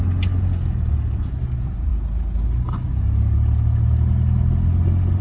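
A car's engine running with a steady low hum as the car drives along, heard from inside the car; it dips briefly partway through, then settles again.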